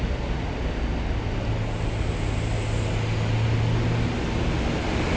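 Steady low hum of a car ferry's engines as it manoeuvres in to berth, over an even rushing background noise.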